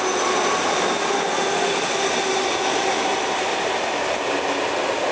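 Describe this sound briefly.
A freight train hauled by ČD Cargo class 753 diesel-electric locomotives passes on an uphill grade, engines working under load.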